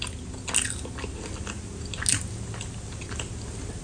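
Close-miked chewing of a mouthful of fried potatoes: soft, wet mouth noises with a few sharper clicks, the loudest about a second in and just after two seconds.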